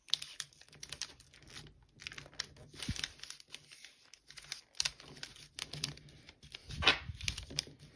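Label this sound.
paper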